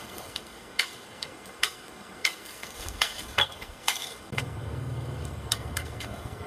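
Irregular sharp knocks and clinks of hard objects, one or two a second. About four seconds in, a steady low rumble begins.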